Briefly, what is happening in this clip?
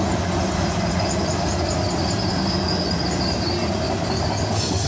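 Loaded coal hopper cars of a long freight train rolling past, a steady rumble of steel wheels on rail. High-pitched wheel squeal comes and goes several times over it.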